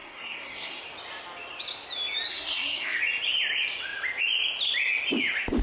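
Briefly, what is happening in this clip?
Birdsong ambience: many short chirps and whistled up-and-down glides over a soft outdoor background.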